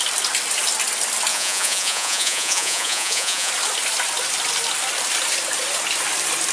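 Food sizzling in hot oil: a steady, dense crackle.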